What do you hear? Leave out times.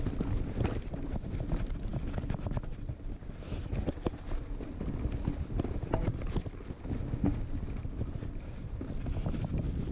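Wind buffeting a chest-mounted GoPro's microphone, over the rumble and repeated knocks and rattles of a 2018 Giant Reign 2 full-suspension mountain bike rolling over rock and roots.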